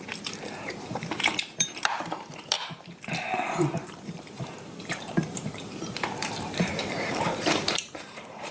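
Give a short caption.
Metal spoons and chopsticks clinking against ceramic bowls and a stew pot, with chewing and slurping of tuna kimchi stew: the close, repeated clicks and wet mouth sounds of a meal being eaten.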